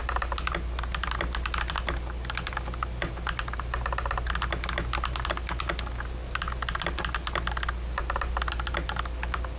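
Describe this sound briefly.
Fast, continuous typing on a Rakk Illis mechanical keyboard fitted with lubed Akko CS Matcha linear switches and clipped, lubed stabilizers.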